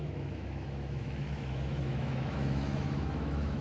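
A motor vehicle's engine running low and steady as it passes close by on the road, growing louder to a peak about three seconds in.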